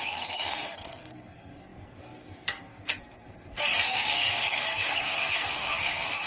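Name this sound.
electric ratchet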